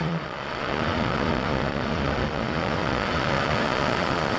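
Angara rocket engines igniting with a couple of deep booms right at the start, then a loud, steady rumbling roar of the rocket exhaust at liftoff.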